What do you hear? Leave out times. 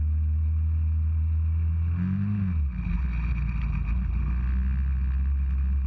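A 190cc pit bike's single-cylinder four-stroke engine, heard up close from a camera mounted on the bike, running under way. Its pitch climbs and drops a few times as the rider accelerates and eases off.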